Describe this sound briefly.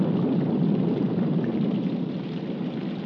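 Heavy rain pouring steadily.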